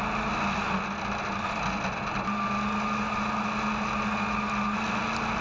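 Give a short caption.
IMCA Modified dirt-track race car's V8 engine running under way, heard from inside the cockpit, its note holding fairly steady with small rises and dips in pitch.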